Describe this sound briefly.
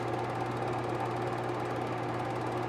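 Steady mechanical whir and hum of a film projector running, with several held tones and an even level throughout.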